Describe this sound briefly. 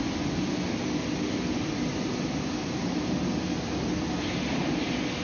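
Palm oil mill machinery running: a loud, steady drone with a constant low hum, with a few faint brief higher hisses.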